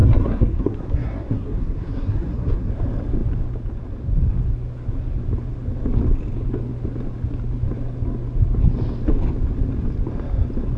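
Mountain bike rolling along a dirt singletrack, with a steady low rumble of wind on the microphone and tyre noise, and scattered rattles and knocks from the bike going over bumps.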